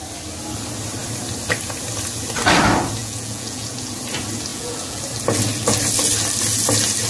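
Onions and spices frying in hot oil in a clay pot with a steady sizzle. About three seconds in, the sizzle surges as garlic cloves go into the oil. Light knocks of a spoon stirring against the pot follow.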